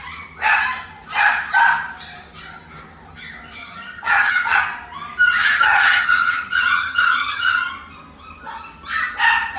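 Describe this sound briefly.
Chihuahua puppy barking and yipping in short, high-pitched bursts, mostly in clusters of two to four with brief pauses between them.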